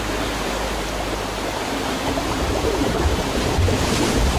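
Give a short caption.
Sea water washing and splashing against the side of a boat: a steady rushing noise.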